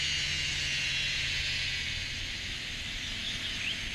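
Dusk outdoor ambience: a steady high hiss of insects calling, over a low hum, with one faint short rising chirp near the end.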